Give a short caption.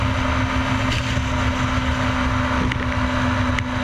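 Motorcycle engine running at a steady cruising speed with wind rushing over the bike-mounted microphone.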